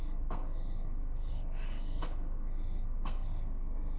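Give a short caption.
Car engine idling, heard from inside the car, with scattered sharp cracks and snaps.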